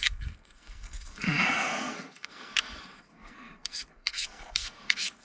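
A hunting knife blade being sharpened by hand, steel rasping against a small sharpener: a few separate strokes, then quick repeated strokes from about three and a half seconds in, roughly three a second.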